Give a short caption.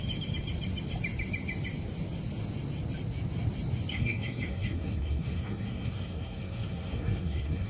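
A steady, high-pitched chorus of insects chirring, with faint water sloshing and trickling as someone moves about in a swimming pool.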